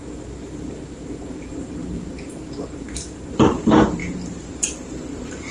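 A wine taster's mouth sounds during a tasting: quiet room tone, then two short soft sounds about three and a half seconds in, one right after the other, and a faint click about a second later.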